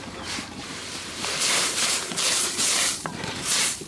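Wooden spoon stirring boiling broth in a metal wok, with four loud hissing, splashing strokes in the second half.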